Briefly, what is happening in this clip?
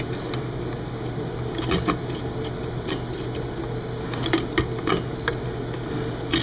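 A few faint, irregular clicks and ticks of a small cutting tool working at a resistor on the circuit board inside a bug zapper racket's plastic handle, metal tips knocking against components and housing. A faint steady hum runs underneath.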